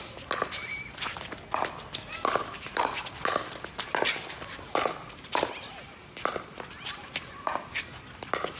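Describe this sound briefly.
Pickleball paddles striking the plastic ball in a long rally.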